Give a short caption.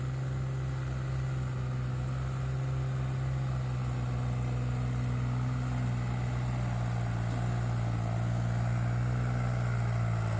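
New Holland 3600 tractor's diesel engine running steadily as it hauls two trailers loaded with sugar cane.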